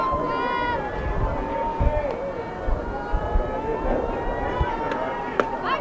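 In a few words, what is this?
voices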